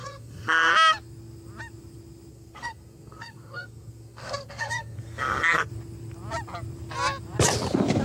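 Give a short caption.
Canada goose calls blown hard by hunters at a passing flock.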